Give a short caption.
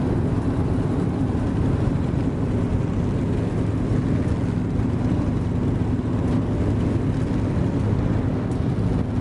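Claas Matador Gigant combine harvester running steadily under load as it harvests, its engine and cutting and threshing machinery giving a constant loud drone, heard from the open driver's platform.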